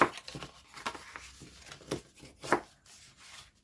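Bone folder rubbed along score lines in cardstock to burnish the creases: several short scraping strokes, two louder ones near the start and about two-thirds through.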